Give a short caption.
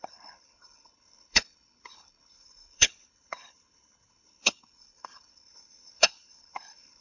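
Steel cleaver striking a wooden chopping block on garlic.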